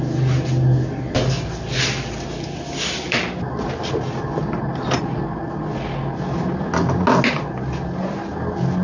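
Handling noises of a blood pressure cuff being wrapped and fastened around an upper arm: rustles and a few sharp knocks and rips, the loudest near the end, over a steady low hum.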